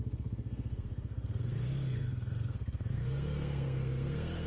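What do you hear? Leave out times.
Dirt bike engine running close by, mostly steady.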